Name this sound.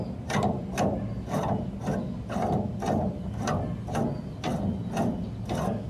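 ratchet wrench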